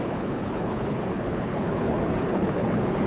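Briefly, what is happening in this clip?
Steady rumbling noise of Space Shuttle Discovery's launch.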